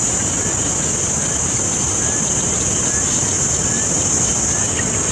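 Steady, high-pitched insect chorus, a continuous shrill drone, with a few faint short chirps now and then.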